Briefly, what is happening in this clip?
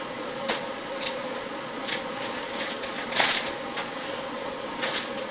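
Plastic packaging being handled: irregular crinkles and small clicks.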